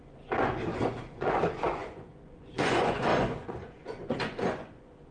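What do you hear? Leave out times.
Kitchen drawer pulled open and metal cutlery rattling as a hand rummages through it, in several bursts of clatter.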